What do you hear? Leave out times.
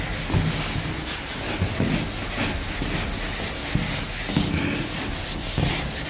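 Whiteboard duster wiped across a whiteboard, erasing marker writing in faint, repeated rubbing strokes.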